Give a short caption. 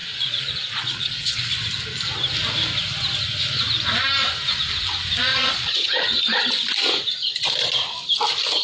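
Chickens clucking over a steady high-pitched buzz.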